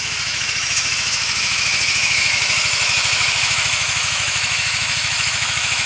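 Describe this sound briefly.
Yamaha Mio 125's single-cylinder four-stroke engine idling steadily and smoothly on its freshly replaced cam chain tensioner.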